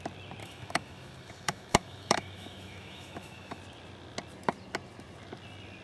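Yearling whitetail deer walking through dry leaf litter: irregular crunching footsteps in the leaves, the loudest a few sharp cracks about one and a half to two seconds in.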